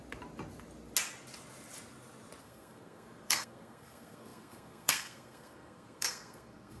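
A knock at the start, then five sharp, light clicks spaced a second or so apart as napkins in napkin rings are set down on a glass dining tabletop.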